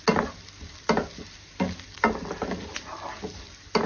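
Wooden spatula stirring onion, curry leaves and seeds in oil in a nonstick pan: several irregular scraping strokes, one or two a second, over a faint sizzle of frying oil.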